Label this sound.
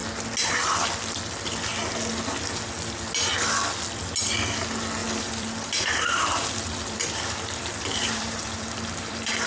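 stirring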